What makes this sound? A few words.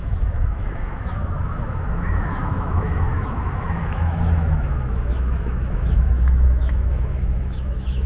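bird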